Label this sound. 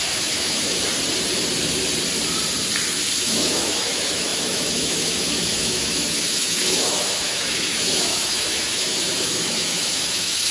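water spray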